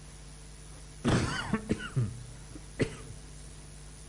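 A person coughing: one loud cough about a second in, followed by a few smaller coughs, then one more short cough about three seconds in.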